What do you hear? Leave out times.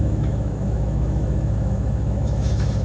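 Steady low hum with a few faint light clicks scattered through it.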